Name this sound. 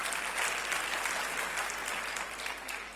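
applause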